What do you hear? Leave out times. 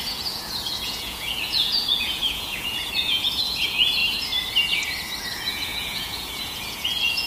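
Many small birds chirping and twittering in a dense chorus.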